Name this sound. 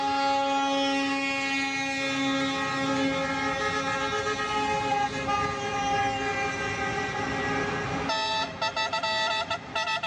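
truck horn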